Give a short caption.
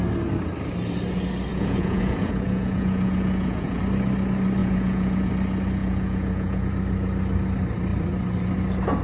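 An engine idling steadily with an even low hum.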